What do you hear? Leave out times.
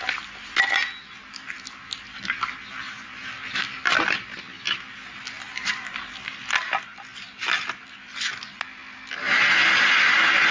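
Split-wood fire crackling with scattered sharp pops.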